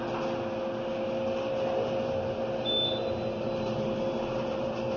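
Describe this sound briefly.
Elevator car travelling.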